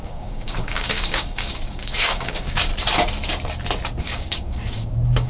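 Foil wrapper of a Panini Donruss basketball card pack crinkling and tearing as it is pulled open, with cards being set down on a stack.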